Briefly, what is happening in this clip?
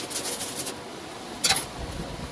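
Steel square tubing being handled and set against a clamped steel frame: scattered light metallic knocks and clinks.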